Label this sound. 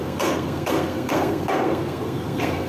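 hammer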